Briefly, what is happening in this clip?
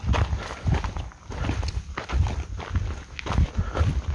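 Footsteps on a stony, gravelly dirt track, at a steady walking pace.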